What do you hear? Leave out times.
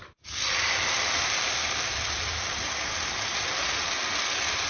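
Semolina uttapam batter sizzling on a hot oiled tawa as it is poured and spread with a spoon.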